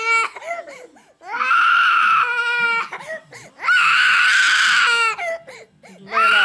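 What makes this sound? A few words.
toddler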